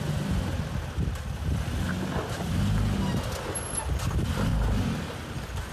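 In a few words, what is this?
truck engine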